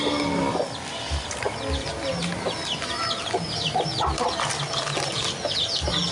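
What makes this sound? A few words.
bird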